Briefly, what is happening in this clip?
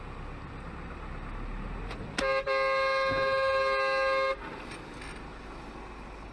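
A car collision.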